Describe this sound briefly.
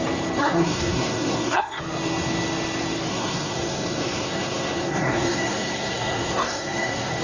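Vacuum cleaner running steadily through its hose and wand, a constant rush of air with a high steady whine and a lower hum.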